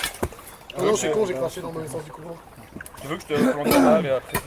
Court-St.-Étienne, Belgique - Scouting
One of the citizen acts of the scouts on this "green day", as they call it, was to repair a broken bridge in a small river called Ry d'Hez. This broken bridge was doing lot of problems, as in first obstructions in the river. On this morning, adult scouts try to break the concrete bridge, dating from the fifties. It's a very difficult work, as no machines can come in this isolate place. All work is done with crowbars. Scouts are courageous.
Court-St.-Étienne, Belgium, 16 April 2016, ~11:00